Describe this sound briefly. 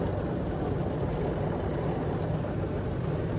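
Blue and black foam brushes of a PDQ ProTouch Icon soft-touch car wash scrubbing over an SUV, with water spraying and the wash machine running steadily, heard from inside the vehicle's cabin.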